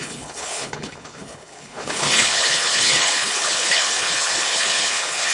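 Air rushing out of the one-way exhaust valve of an Exped Megamat 10 LXW self-inflating sleeping pad as the folded pad is pressed down under a kneeling person's weight. It is a loud, steady hiss that starts suddenly about two seconds in, after some quieter handling noise.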